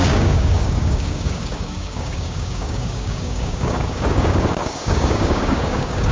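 Floodwater rushing over a dam and churning in the channel below it: a steady, heavy rush of turbulent water, loudest in the low range.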